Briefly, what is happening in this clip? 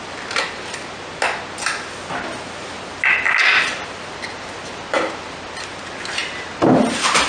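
Scattered clinks, clicks and knocks of metal bolts, washers and wing nuts and plywood parts being handled and tightened by hand on a plywood push block jig. The sounds come irregularly, some in quick clusters.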